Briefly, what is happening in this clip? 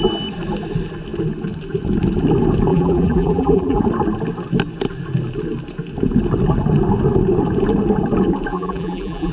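Scuba diver's regulator breathing underwater.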